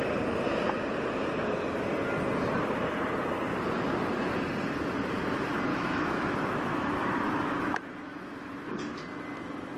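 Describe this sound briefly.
Diesel semi-trucks driving past, a steady mix of engine and tyre noise.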